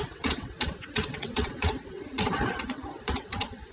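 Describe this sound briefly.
Typing on a computer keyboard: irregular key clicks.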